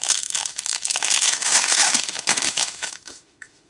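Foil hockey-card pack wrapper crinkling and tearing as the next pack is opened, with cards being handled. The crinkling stops about three seconds in, leaving a few light ticks.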